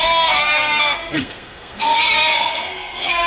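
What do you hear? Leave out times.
Young goats bleating.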